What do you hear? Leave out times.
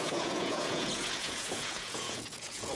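Glass smashing.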